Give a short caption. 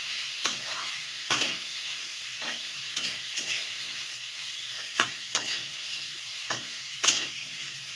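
Chopped vegetables sizzling in hot oil in a metal kadai while a spatula stirs them.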